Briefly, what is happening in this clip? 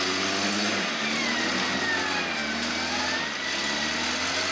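Jeep Cherokee engine revving hard under load with its tyres churning through mud and water.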